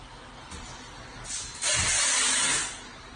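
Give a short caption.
Hydraulic two-post car lift being lowered: two short hissing releases.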